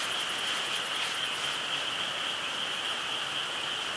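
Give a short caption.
Steady chorus of night insects, a continuous high chirring.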